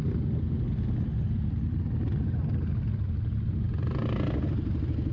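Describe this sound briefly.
ATV engine running steadily on a trail ride.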